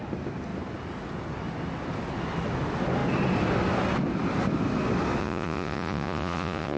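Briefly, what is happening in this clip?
Aerial fireworks display.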